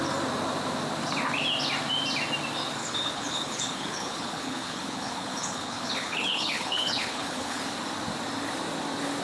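A small songbird singing two short phrases of quick, high chirps and slurred notes a few seconds apart, over a faint steady hiss of open-field ambience.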